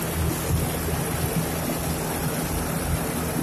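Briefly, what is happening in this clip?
Belt-driven bran cutter for a flour mill running steadily under its electric motor: a constant hum under an even rushing noise, with no change in speed.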